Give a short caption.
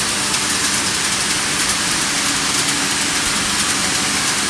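N-gauge model trains, among them a KATO 115-series set, running on layout track.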